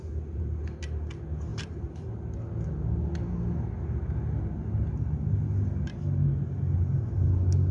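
Manual caulking gun being squeezed to pump sealant into a crack, its trigger and plunger rod giving scattered sharp clicks, over a steady low rumble that is the loudest sound.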